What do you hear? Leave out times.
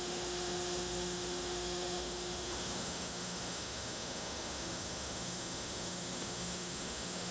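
Cup crimping machine running: a steady mechanical whir and rubbing from its spiral rollers and chain drive, over a low motor hum.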